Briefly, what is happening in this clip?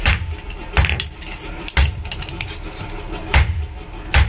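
Hammer striking metal on an anvil in blacksmith forging of a betel nut cutter knife.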